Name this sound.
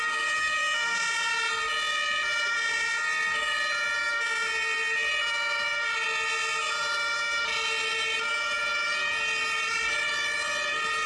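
siren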